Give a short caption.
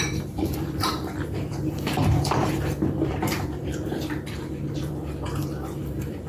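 Metal fork clinking and scraping against a glass bowl while eating, in scattered light clicks.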